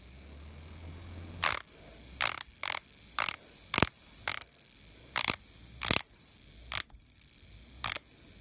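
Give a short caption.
Light-up toy helicopter spinning.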